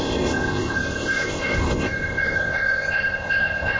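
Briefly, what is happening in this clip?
Freight train of autorack cars rolling past over a grade crossing, with steady wheel and car rumble.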